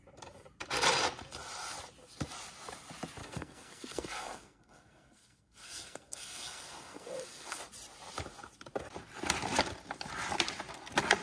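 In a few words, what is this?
packaging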